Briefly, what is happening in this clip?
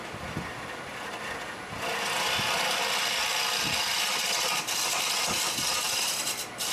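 Homemade carbide-insert turning tool cutting a spinning wooden block on a wood lathe: a steady scraping hiss of wood being sheared.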